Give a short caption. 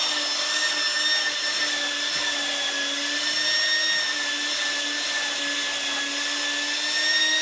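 Vacuum cleaner running steadily with a whining motor tone, its nozzle worked over cloth car-seat upholstery.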